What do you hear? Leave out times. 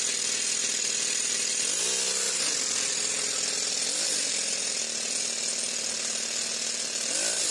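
Toyan nitro model engine in a 15-inch gauge Wickham trolley running fast and steady, revved briefly up and back down a few times.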